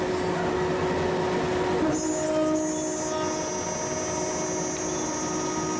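CNC router spindle running with its end mill cutting into aluminium plate: a steady high whine over cutting noise. About one and a half seconds in, a stronger, higher whine sets in and holds.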